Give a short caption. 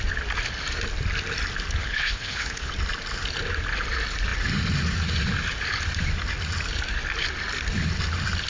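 Racing kayak being paddled: a steady wash of water splashing along the hull, with faint irregular low thumps and small splashes from the paddle strokes.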